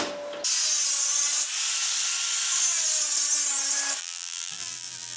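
Arc welding crackles briefly. Then, from just under half a second in, a Metabo angle grinder cuts through a steel-wire queen excluder with a steady high hiss and a whine that wavers in pitch as it bites.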